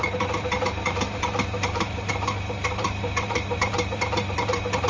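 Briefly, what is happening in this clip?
Model Minnie traction engine's single-cylinder engine running on test.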